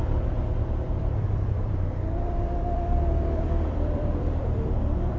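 Motorcycle riding along in traffic: its engine running steadily under a low wind rumble on the helmet-mounted microphone, with a faint steady whine from about two seconds in.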